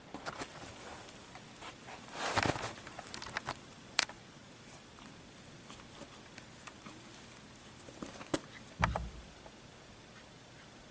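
A kitten playing with a feather wand toy on carpet: scattered soft rustles and scuffs, a few sharp clicks, and a dull thump about nine seconds in.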